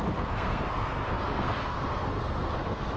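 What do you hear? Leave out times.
Steady rumble of road traffic and road noise heard from a moving vehicle on a city boulevard.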